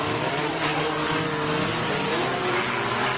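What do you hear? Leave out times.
Several demolition-derby cars' engines revving up and down at once on a dirt arena, overlapping and never letting up, with a few sharp bangs among them.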